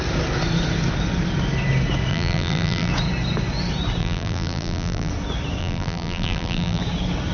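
Outdoor ambience: a steady low rumble with short, high bird chirps and whistles scattered through.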